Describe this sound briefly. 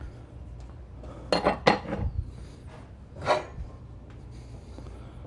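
Metal parts of a Shopsmith Mark V being handled and set down: several separate clanks.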